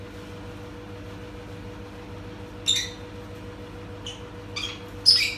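A few short, high-pitched chirps in the second half, the loudest about two thirds of the way through, over a steady low hum.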